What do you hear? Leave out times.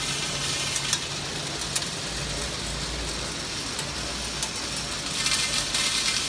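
MWCA Mini Wrap pillow-pack candy wrapping machine running on a hard-candy test: a steady mechanical hum under a constant patter of clicks and clinks from the hard candies in its rotary feed bowl and infeed track, with a few stretches of louder hissing noise.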